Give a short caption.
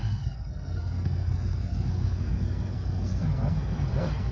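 The 1938 Graham's supercharged straight-six running steadily as the car drives along, heard from inside the cabin with road noise.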